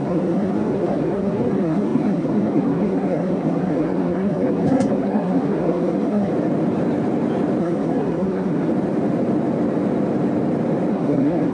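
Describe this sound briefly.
Steady cabin noise of a Boeing 737-300 in flight, heard from a window seat over the wing: the even drone of its CFM56 jet engines mixed with the rush of airflow past the fuselage.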